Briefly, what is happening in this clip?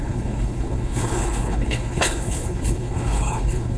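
Barbell and iron plates clinking lightly during a heavy deadlift set.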